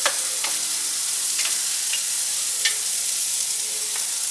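Beef short ribs and fajita meat sizzling on the grate of a Santa Maria grill over a post oak and charcoal fire, a steady hiss, with a few sharp clicks scattered through it.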